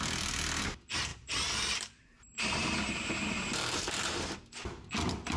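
Cordless impact wrench running in several bursts of about half a second to a second, then a few short blips near the end, spinning out rear subframe bolts that were first cracked loose with a breaker bar.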